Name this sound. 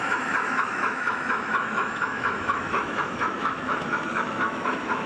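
model locomotive sound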